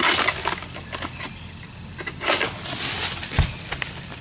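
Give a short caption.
Steady high insect buzz, with a scattering of short sharp hacks and scrapes from an egrek, a curved sickle blade on a long pole, working at the frond bases and fruit bunch of an oil palm. The strokes come in clusters.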